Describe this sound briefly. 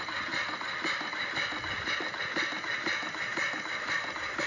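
Small antique reversing steam engine (2.5-inch bore, 5-inch stroke) running on compressed air at about 25 psi: a steady hiss of air with a regular beat from the strokes and the moving rods and valve gear.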